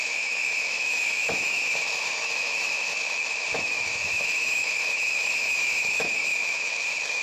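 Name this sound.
fireworks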